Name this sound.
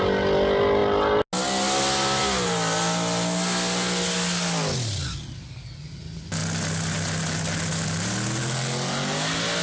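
race car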